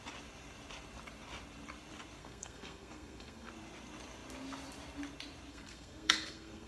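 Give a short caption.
Plastic water bottle being handled and drunk from: a sharp click.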